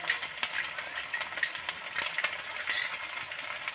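A spoon clinking and scraping against a small cup and the rim of a metal kadai as green chilli paste is knocked into the pan, in irregular clicks, over a light sizzle of onions frying in oil.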